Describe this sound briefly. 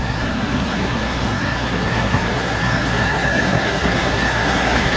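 MÁV Mk48 diesel-hydraulic narrow-gauge locomotive approaching slowly and passing with one carriage.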